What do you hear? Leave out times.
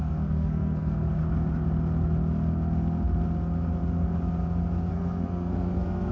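Race car engine running hard at racing speed, heard close from an onboard camera, its note rising and falling as the car goes between the turns and the straight, with steady road and wind noise underneath.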